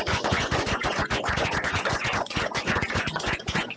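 Audience applauding, with loud, dense clapping.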